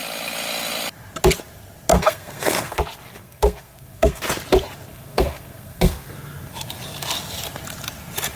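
Axe blows striking the bark of a freshly cut log: about eight sharp knocks, roughly one every half second or so, then a crackling, scraping noise near the end.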